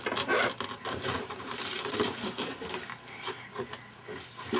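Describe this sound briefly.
An empty cardboard diaper box slapped, shoved and tipped by a baby's hands, with irregular hollow pats, knocks and scraping on carpet.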